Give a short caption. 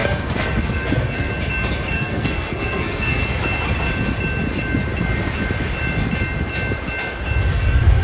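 Covered hopper cars of a Norfolk Southern mixed freight train rolling past, their wheels rumbling on the rails, with a steady high-pitched ringing tone throughout.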